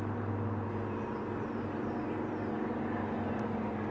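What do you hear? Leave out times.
English Electric main-line diesel locomotive approaching under power.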